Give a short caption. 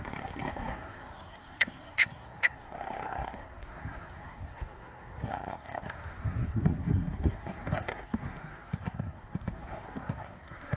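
Hoofbeats of a loose horse trotting on a gravel arena, with uneven low thuds.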